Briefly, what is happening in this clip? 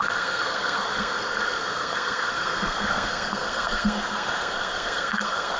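Steady rush of running water.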